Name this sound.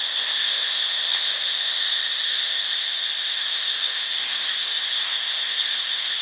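insects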